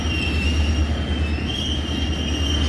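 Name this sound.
freight train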